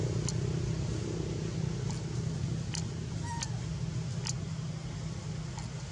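A steady low motor hum runs throughout, with a few sharp clicks. About three and a half seconds in there is a faint, brief squeak from a baby macaque.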